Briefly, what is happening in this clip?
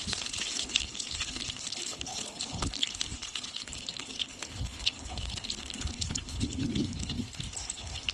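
Small river fish frying in oil in a cast-iron pan, the oil sizzling steadily with many fine crackles.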